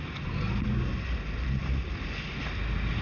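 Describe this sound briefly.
Sea water splashing and rushing over a camera held at the surface beside a boat.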